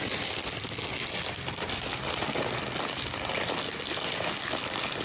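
Plastic bag of sliced bread crinkling and crackling as it is handled and its twisted top worked open.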